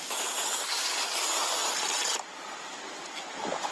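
A person slurping instant ramen noodles: a long, loud airy slurp lasting about two and a half seconds, then quieter.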